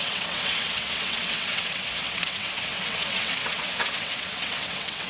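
Two NY strip steaks searing in a hot cast-iron skillet with avocado oil: a steady, even sizzle of meat frying in oil.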